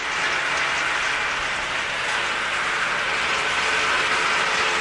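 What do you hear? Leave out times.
In-shell walnuts rattling and tumbling inside the rotating perforated steel drum of a walnut sizing machine, a dense, steady clatter as the nuts are graded by size and drop through onto the metal sorting trays.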